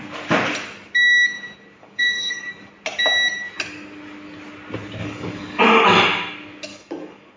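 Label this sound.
heat press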